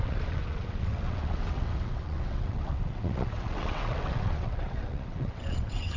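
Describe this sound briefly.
Wind buffeting a camera microphone on a boat at sea, a steady low rumble with the wash of waves against the hull.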